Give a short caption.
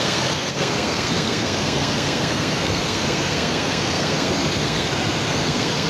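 Small waterfall and mountain stream rushing steadily over boulders into a pool.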